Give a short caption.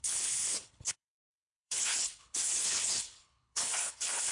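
Compressed-air blow gun blasting in a series of short bursts of loud hiss, blowing grass and dirt off the tractor's rear housing.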